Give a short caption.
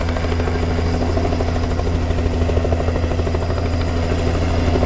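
Helicopter hovering low.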